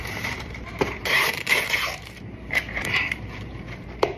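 A plastic drink pouch and a cup of ice being handled: packaging crinkles in two short bursts, then the pouch drink is poured over ice in a plastic cup, with a sharp crack of ice near the end.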